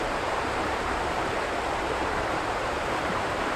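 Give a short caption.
Steady rush of water pouring over a small canal weir.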